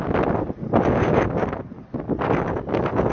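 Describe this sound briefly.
Wind buffeting the phone's microphone in three gusts, with short lulls in between.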